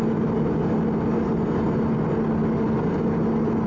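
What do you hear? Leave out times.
Airbus A320 cabin noise in flight, heard inside the cabin: the steady rush of jet engines and airflow with a constant hum running through it.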